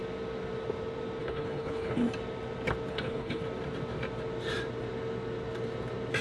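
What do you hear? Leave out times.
Scattered light clicks, knocks and rubbing as equipment and cables are handled inside a wooden cabinet, over a steady electrical hum.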